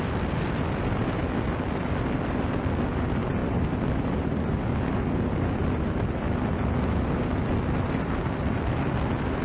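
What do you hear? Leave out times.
A 2000 hp gas turbine powering a 23-foot jet boat at speed, heard onboard as a loud, steady rush of turbine noise mixed with wind and water.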